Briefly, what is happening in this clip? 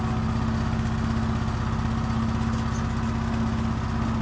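Farm tractor's diesel engine running steadily under load while pulling a tine cultivator, heard from inside the cab.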